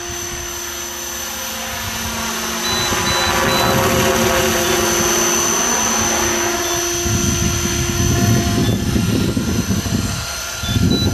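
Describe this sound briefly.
Align T-Rex 500 electric RC helicopter flying: the whine of its electric motor and drive gears with the swish of the rotor blades.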